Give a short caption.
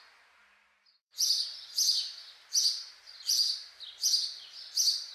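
House sparrows chirping.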